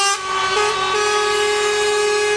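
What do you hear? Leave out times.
Parading semi-trucks sounding their air horns in long held chords, several horns overlapping.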